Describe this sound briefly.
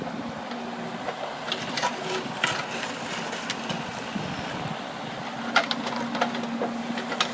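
Case mini excavator's diesel engine running steadily while it digs.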